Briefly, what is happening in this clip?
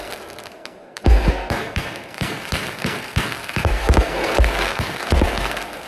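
500g consumer fireworks cake firing shot after shot, each aerial break a heavy, thunderous bang, with crackle between the bangs.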